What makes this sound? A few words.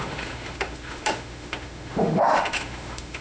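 dog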